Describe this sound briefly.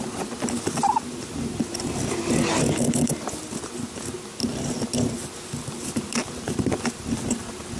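Kitchen knife slicing isaki fillets into sashimi on a plastic cutting board: a string of soft, irregular taps and scrapes of the blade against the board.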